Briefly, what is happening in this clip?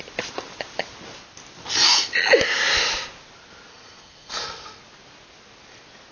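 Sniffs and breathy exhales close to the phone's microphone, with scattered small clicks.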